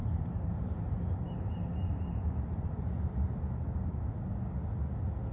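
Steady low outdoor rumble, with a few faint, short high bird calls in a quick series about a second in.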